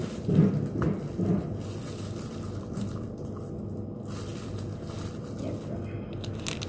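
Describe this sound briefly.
Plastic food-handling gloves crinkling and rustling as hands stuff and work a raw whole chicken, with scattered small clicks.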